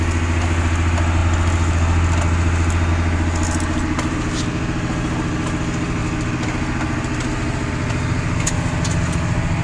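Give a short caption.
John Deere tractor's diesel engine running steadily while pulling a corn planter across a field, heard from inside the cab as a low, even drone.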